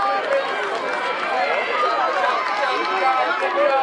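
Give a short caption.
A crowd of spectators shouting and calling out, many voices overlapping at once.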